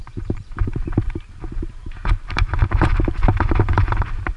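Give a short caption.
Bicycle rattling and clattering over a rough gravel track, many irregular knocks over a constant rumble of tyres and wind on the camera microphone.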